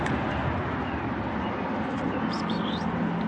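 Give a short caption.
A steady low engine hum runs throughout.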